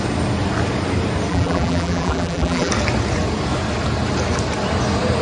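Steady rushing noise from big pots of chickpeas boiling over gas burners, with the broth sloshing as it is stirred.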